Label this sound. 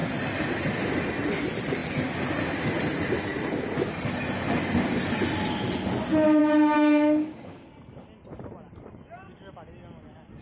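train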